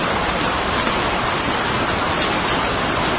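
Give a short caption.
Steady rain falling, with scattered individual drops ticking.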